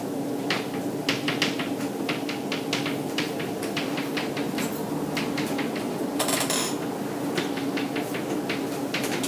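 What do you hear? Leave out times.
Chalk writing on a chalkboard.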